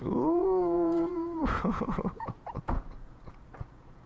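A man's drawn-out vocal exclamation, rising at first and then held steady for about a second and a half, like an impressed "ooh". It is followed by a few short bursts of laughter that fade out.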